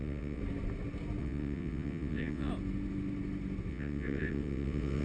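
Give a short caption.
Sport motorcycle engines running at low speed, revving up and down several times as the bikes pull away and roll slowly.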